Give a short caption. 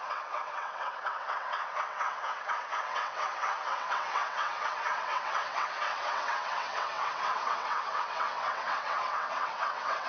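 Model trains running on the layout track.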